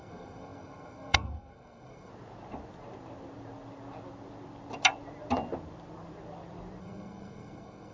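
Porsche GT3 RS Cup car's flat-six idling steadily while stopped. A sharp knock comes about a second in, and two smaller knocks follow near the end.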